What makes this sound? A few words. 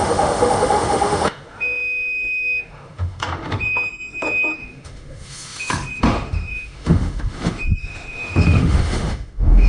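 washing machine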